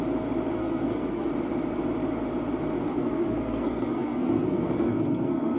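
Steady road and engine noise inside a moving car's cabin, growing a little louder about four seconds in.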